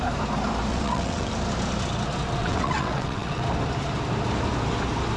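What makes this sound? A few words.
diesel locomotive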